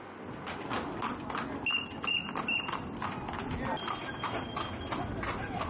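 Horse hooves clip-clopping on a stone-paved street as a horse-drawn carriage moves along. The strikes start about half a second in and come about four a second. Three short high tones sound about one and a half to two and a half seconds in.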